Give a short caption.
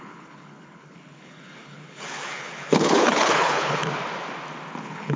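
Tennis ball struck back and forth with racquets in a rally, with ball bounces on the clay between the hits. Each sharp crack rings on in the echo of the fabric air dome.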